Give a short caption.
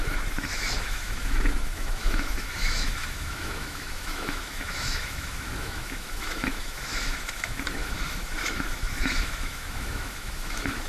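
Rowing eight under way in a practice piece.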